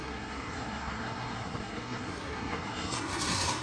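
Sewing machine running steadily, stitching a double piping strip along a dress neckline; the sound grows a little louder near the end.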